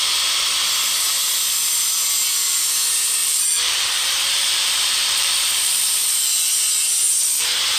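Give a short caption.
Angle grinder with a cut-off disc cutting through a steel bed frame: a loud, continuous grinding, its pitch sagging now and then as the disc bites into the metal.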